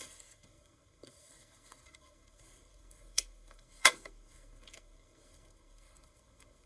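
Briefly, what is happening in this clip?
Scattered small clicks and taps of hands and hand tools working wires into a consumer unit.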